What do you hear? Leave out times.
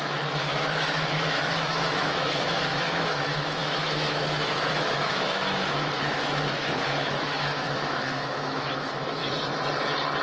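Formula 4 race cars (Tatuus single-seaters with 1.4-litre turbo Abarth engines) running on the circuit, with a steady engine drone throughout.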